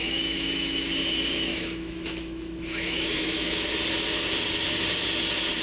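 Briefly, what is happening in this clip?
Cordless drill boring holes through steel angle-iron brackets. The motor spins up and runs in several stop-start runs.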